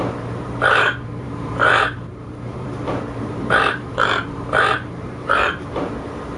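Toucan giving short, harsh calls, about eight in all, spaced irregularly with some coming in quick pairs.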